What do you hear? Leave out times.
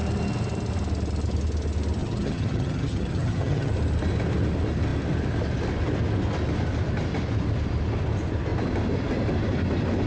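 Freight train passing close by.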